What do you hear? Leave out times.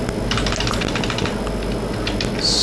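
Typing on a computer keyboard.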